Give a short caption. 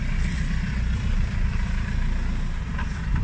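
Off-road 4x4 engine running at low revs, a steady deep rumble as the vehicle crawls over rough ground.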